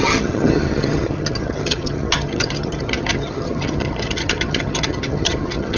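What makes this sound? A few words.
ratchet wrench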